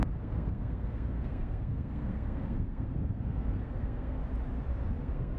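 Steady low rumble of busy city road traffic, turned down abruptly a moment in.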